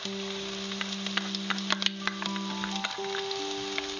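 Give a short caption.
Chopped green onion and garlic sizzling in oil in a frying pan while a wooden spatula stirs and scrapes them.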